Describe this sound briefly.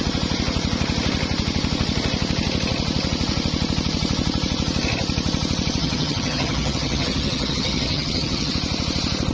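Homemade engine-driven circular sawmill ripping lengthwise through a log of jowar (johar) wood: the engine runs steadily under load while the large blade cuts.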